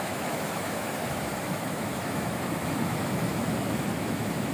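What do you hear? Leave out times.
Ocean surf.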